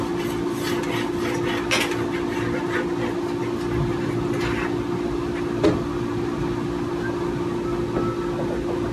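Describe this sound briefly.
Ski's steel edges being scraped by hand with an edge scraper: faint rasping strokes along the ski.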